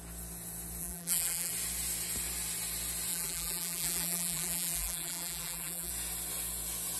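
Handheld plasma cutter cutting steel plate along a straight edge: the steady hiss of the arc and air jet starts suddenly about a second in and holds, over a low steady hum.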